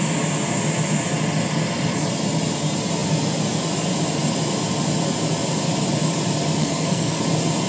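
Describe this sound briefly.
Steady, loud rushing noise used as a test signal, played through a newly built speaker cabinet for a frequency-response check.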